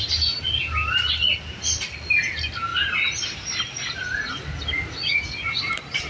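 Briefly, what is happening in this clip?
Small birds chirping and singing faintly: a busy mix of short chirps and quick whistled notes from several birds at once.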